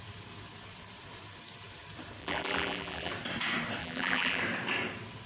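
Kitchen sounds from a pot of eggplant and green peppers cooking on the stove: a low steady sizzle, then, about two and a half seconds in, a couple of seconds of louder hissing with a few light clinks of dishes.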